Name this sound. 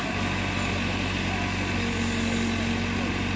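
diesel engine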